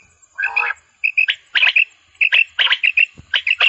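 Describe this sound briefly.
Recorded quail calls played loud through the small horn loudspeakers of a battery-powered quail caller set out to lure quail.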